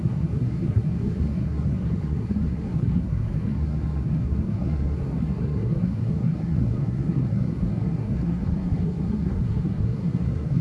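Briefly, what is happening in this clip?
Steady low rumble of an airliner's jet engines and rushing air, heard from inside the cabin during the descent on approach to landing.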